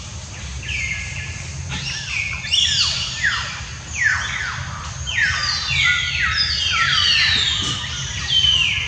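Birds calling: many high chirps, each sliding quickly downward in pitch, overlapping and densest in the middle, over a steady low hum.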